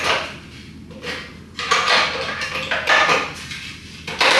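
The two half-circle pieces of a tower fan's base being handled and fitted together, giving a series of knocks and clatters with scraping between them. The loudest clatter comes near the end.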